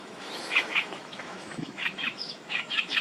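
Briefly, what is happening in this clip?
Small birds chirping.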